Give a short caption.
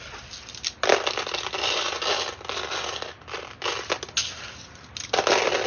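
Crushed mirror glass scattered by hand onto a canvas.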